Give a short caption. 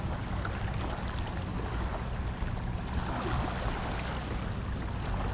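Small waves washing and lapping at the shoreline, with wind buffeting the microphone as a steady low rumble.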